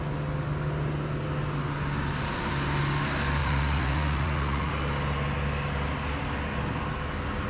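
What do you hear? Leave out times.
Road traffic: a motor vehicle's engine droning steadily nearby, with road noise.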